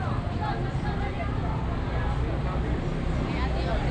Huamei Market, Xitun Dist., Taichung City - walking in the Evening market
walking in the Evening market, Traffic sound